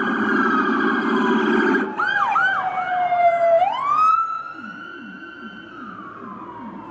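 Police car sirens: a rapid warbling siren over a low buzzing tone, then a few quick rising-and-falling yelps, then a long wail that rises and slowly falls, quieter in its last few seconds.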